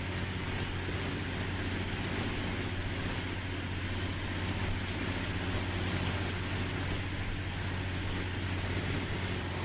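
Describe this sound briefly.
Shrimp cutter's diesel engine droning steadily at a constant pitch, with water rushing along the hull.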